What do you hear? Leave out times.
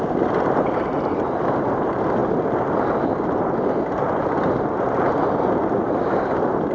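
Steady wind rush on the microphone of a camera moving at riding speed, likely on a bicycle, along a concrete path. It is an even noise with no distinct knocks or clicks.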